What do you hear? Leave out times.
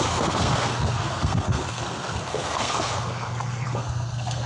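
Seawater sloshing and lapping against a pier, a rushing noise that swells and eases.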